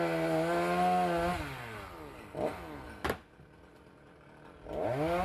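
Chainsaw engine revved up to full speed and held for about two seconds, then dropped back to a low idle. It revs up again near the end. A single sharp knock comes in the idle between the two runs.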